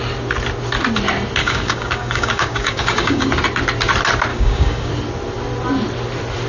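A run of rapid, irregular clicks like typing, lasting about four seconds and stopping near the middle.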